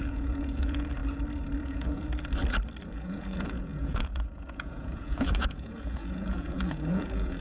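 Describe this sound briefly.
Mountain bike riding down a dirt and rock trail, heard from a camera on the bike or rider: steady wind rumble on the microphone, with frequent sharp clicks and rattles from the bike over rough ground.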